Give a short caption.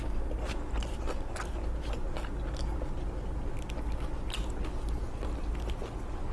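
Close-up crunching and chewing of crispy fried food, with many short crackly bites at an irregular pace, over a low constant hum.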